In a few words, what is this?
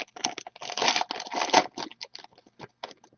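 foil wrapper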